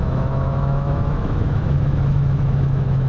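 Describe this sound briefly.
Triumph Street Triple RS's three-cylinder engine running steadily while the motorcycle cruises at about 75 km/h.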